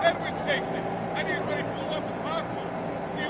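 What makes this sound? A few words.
shouting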